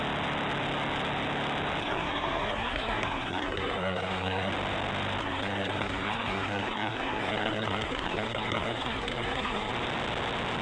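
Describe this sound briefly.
Onboard sound of a racing kart's engine at race speed, loud and distorted. The engine note drops off for corners and climbs again under acceleration, a few times.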